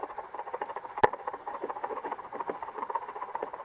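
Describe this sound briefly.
Kitchen prep at a mixing bowl: a utensil tapping and clicking against a ceramic bowl.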